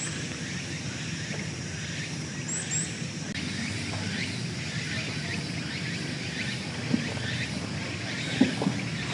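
Outdoor ambience: a steady background noise with a few short, high bird chirps near the start and about two and a half seconds in. Two or three sharp knocks come late on.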